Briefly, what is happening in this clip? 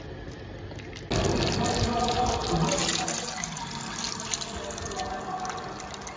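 Stock being poured from a bowl into a pot of braised oxtail.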